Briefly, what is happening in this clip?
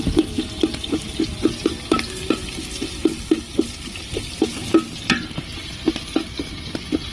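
Sliced onions dropped into hot oil in an aluminium pot.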